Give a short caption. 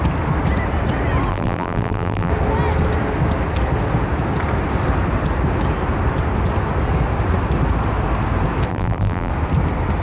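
Distant, indistinct voices of players and spectators calling out across a soccer field, over a steady low rumble.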